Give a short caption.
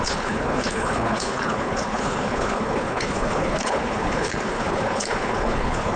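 A person chewing and biting rumali roti close to a lapel microphone: many small, sharp mouth clicks and a few crunchy bites.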